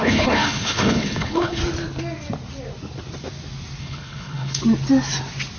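A woman says "yeah" and laughs, then a few sharp clicks and knocks with a faint low steady hum underneath.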